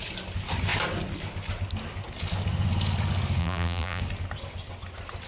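Stale diesel, left ten years in a Tata Safari's removed fuel tank, pouring out and splashing into a plastic bucket. A low rumble swells in the middle, and a few sharp knocks or splashes come through about a half, one and a half and three and a half seconds in.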